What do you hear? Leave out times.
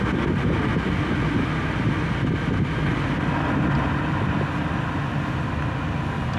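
Car driving along, a steady run of engine and road noise.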